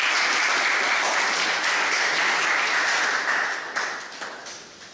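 A roomful of students applauding, the clapping steady and dense for about four seconds, then thinning and dying away.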